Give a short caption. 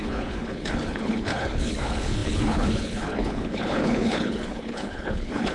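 Mountain bike ridden over a dirt singletrack: knobby tyres rolling on packed dirt with a steady rumble, the bike rattling and clicking over the rough ground, and a few sharp knocks as it hits bumps.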